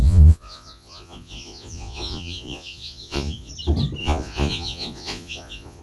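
A brood of young chicks peeping, with many short high cheeps overlapping and a few soft low knocks among them. A short low thump comes right at the start.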